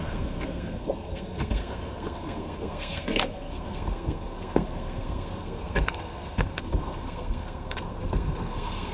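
Steady low rumble of wind and water around an offshore fishing boat, with scattered sharp knocks and clicks as a landed red grouper is handled and unhooked with pliers on the deck.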